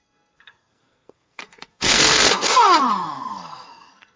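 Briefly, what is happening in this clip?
DeWalt impact wrench loosening a wheel's lug nut.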